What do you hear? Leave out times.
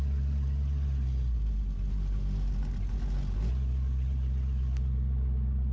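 Progression race boat's 509-cubic-inch big block Chevy V8 running, a loud, steady, deep drone.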